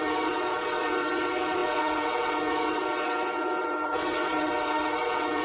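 Hockey arena goal horn sounding one long, steady multi-tone blast, which starts afresh about three and a half seconds in.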